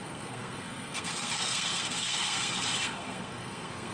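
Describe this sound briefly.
Turning tool cutting a small wooden spindle on a running wood lathe, a rushing shaving sound in repeated strokes over the lathe's steady hum.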